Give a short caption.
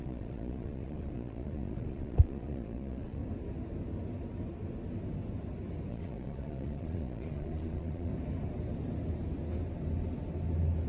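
Interior of a moving TTC Flexity Outlook streetcar: the steady rumble of steel wheels on rails and drive motors.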